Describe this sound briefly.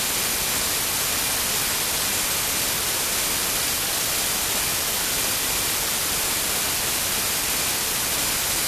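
Loud, steady static hiss that never changes, strongest in the high pitches.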